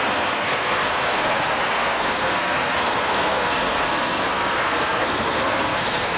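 Articulated electric streetcar rolling past on street rails, a steady rumble and rail noise mixed with passing road traffic. A brief faint high tone sounds about four and a half seconds in.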